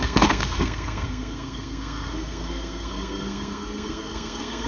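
Razor RSF650 electric street bike's motor whining as the bike rides off, the whine climbing slowly in pitch as it picks up speed, over a low rumble of wind on the microphone. A few sharp knocks come in the first second.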